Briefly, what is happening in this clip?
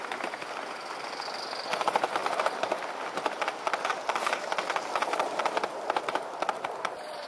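Large-scale live-steam model train running past on the track.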